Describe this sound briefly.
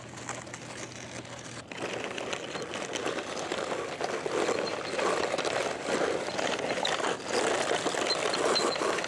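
Tonka toy bulldozer pushed through sand, its blade and tracks scraping and crunching the sand in a steady gritty rasp.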